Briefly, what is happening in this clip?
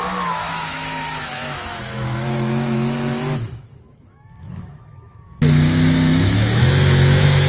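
Super modified four-wheel-drive pulling truck's engine running hard under load as it drags the weight sled.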